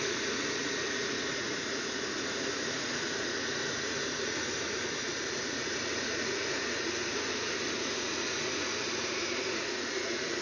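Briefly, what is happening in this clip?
Shark Apex Powered Lift-Away DuoClean with Zero-M upright vacuum running steadily as its floor nozzle is pushed over a low-pile rug, the motor and spinning brush rolls making an even, unbroken rush.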